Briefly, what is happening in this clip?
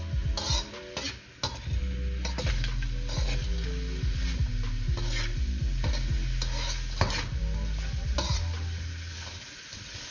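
Frozen peas and carrots sizzling as they fry in a metal wok, stirred steadily with a metal slotted spatula that scrapes and clacks against the pan many times throughout.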